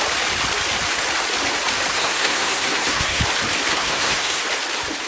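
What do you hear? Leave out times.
Steady rush of water from a mountain waterfall and its stream.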